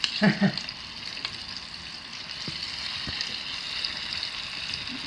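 Oliebollen dough balls sizzling and bubbling as they deep-fry in a pot of hot oil: a steady frying hiss, with a few light clicks.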